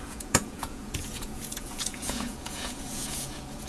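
Small clicks and taps of IC chips and a plastic IC carrier being handled on a workbench, with one sharp click just under half a second in, then a pen scratching on paper.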